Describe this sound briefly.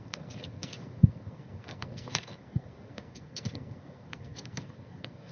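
Pages of a glossy photobook being turned one after another: paper rustles and soft flaps at irregular intervals, with a few longer swishing page turns.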